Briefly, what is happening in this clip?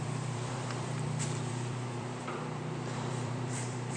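Steady low machine hum.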